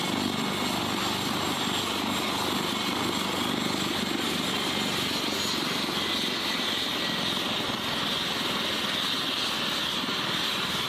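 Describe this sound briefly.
Boeing MH-139A Grey Wolf helicopter running on the ground with its rotors turning: a steady high turbine whine over the even noise of the rotor and engines, with a faint thin tone that slowly slides lower in pitch.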